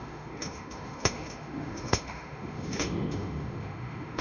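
Tailoring scissors cutting blouse fabric: a few sharp metallic clicks at uneven intervals, about a second apart, with soft rustling of cloth between them.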